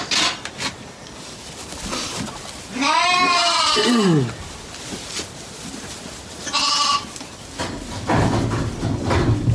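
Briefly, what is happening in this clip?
Zwartbles lambs bleating: about six separate wavering bleats.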